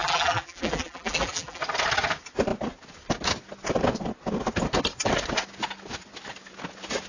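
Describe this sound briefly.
Knocks, clunks and squeaks as a Volvo six-cylinder engine with its M90 gearbox is hoisted out of a car's engine bay on straps, with metal scraping and bumping as it comes free.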